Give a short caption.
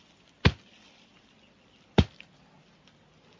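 A machete chopping into roots and soil at the base of a small tree being dug out: a few light taps.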